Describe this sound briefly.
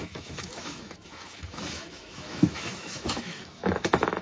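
Hands working a large cardboard shipping box.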